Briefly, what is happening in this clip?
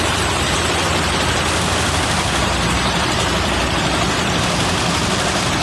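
High-speed automatic crash-lock bottom folder gluer running, with carton blanks feeding through on its belts: a steady, dense, rapid mechanical clatter.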